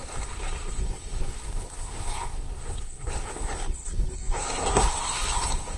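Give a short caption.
Micro-scale RC rock crawler (Axial SCX24 Jeep Gladiator) crawling over a rock course: its small electric drivetrain is running while the tires scrape and grind on the rocks. A few sharper knocks come as it climbs and drops.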